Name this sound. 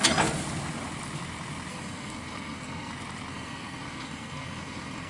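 bale trailer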